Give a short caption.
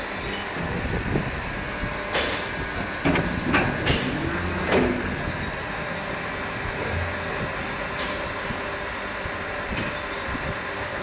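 Two-colour PVC shoe injection moulding machine running with a steady mechanical noise, broken by irregular sharp metal clanks and knocks.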